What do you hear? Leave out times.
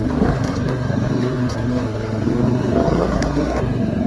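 Yamaha Ténéré 700 parallel-twin engine pulling a motorcycle along a sandy dirt track.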